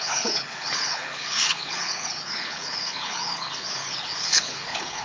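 Small birds chirping continually in short, high, wavering calls, with a few sharp taps from a knife cutting through soft dough onto a steel plate.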